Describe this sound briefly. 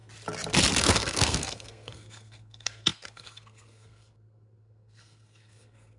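Plastic packaging being handled.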